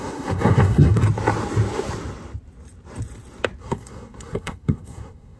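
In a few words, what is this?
hive tool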